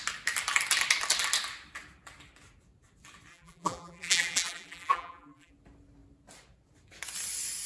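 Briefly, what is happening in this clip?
Elmer's spray adhesive hissing out of its aerosol can onto foam insulation.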